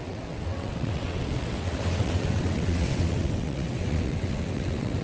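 Ocean surf breaking and washing up the sand, with wind rumbling on the microphone. The hiss of the wash swells about two seconds in and eases off again.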